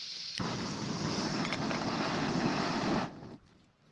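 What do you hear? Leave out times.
MSR Pocket Rocket (original version) canister gas stove.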